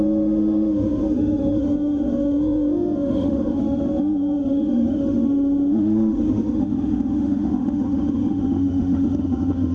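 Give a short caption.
Motorcycle engine running loud through its exhaust while riding.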